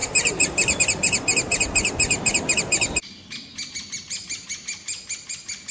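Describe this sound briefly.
Great spotted woodpecker chicks begging, hungry and calling for food.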